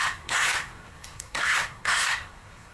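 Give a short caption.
Filler being worked by hand into small damaged patches on a painted wall: a series of short, irregular rasping rubs against the wall surface.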